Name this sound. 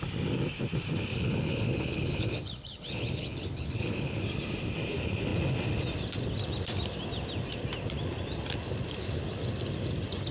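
gas stove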